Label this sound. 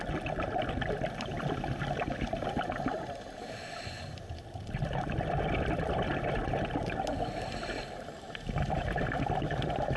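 scuba bubbles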